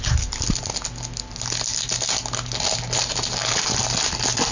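Foil trading-card pack wrapper crinkling and being torn open, a dense run of crackles that is loudest from about one and a half seconds in until near the end.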